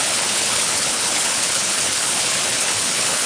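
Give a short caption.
Steady rush of water spilling over small limestone cascades of the Nartuby river into a pool.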